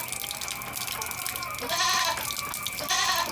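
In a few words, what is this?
goat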